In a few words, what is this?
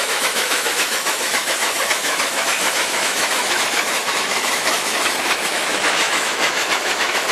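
steam locomotive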